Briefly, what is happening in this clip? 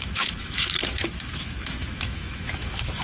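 Ultralight camp chair being unpacked and its pole frame unfolded.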